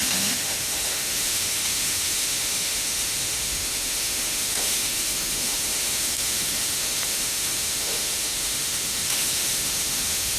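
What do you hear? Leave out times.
Bell peppers and mushrooms sizzling steadily on a hot plancha griddle, with a few sharp clicks of a metal spatula against the cooking plate.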